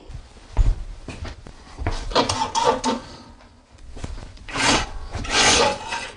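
A mosquito screen on a passenger-car corridor window being pulled along its frame, sliding and rattling, with a knock about half a second in.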